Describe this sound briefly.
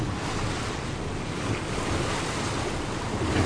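Small ferry under way: water rushing and splashing along its hull, with wind blowing on the microphone and now and then a louder slap of water.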